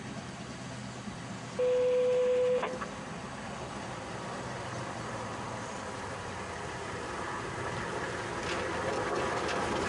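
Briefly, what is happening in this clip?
CN hi-rail truck approaching and passing on the track.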